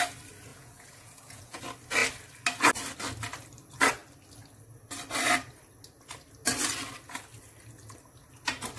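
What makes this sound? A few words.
ladle stirring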